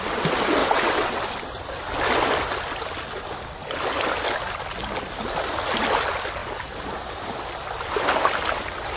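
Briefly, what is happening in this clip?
Moving water.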